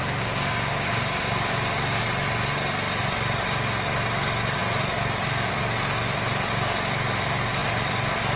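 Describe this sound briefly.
Engine of a homemade hydraulic water-well drilling rig running steadily at a constant speed while the rig drills, with a thin steady whine over the low drone.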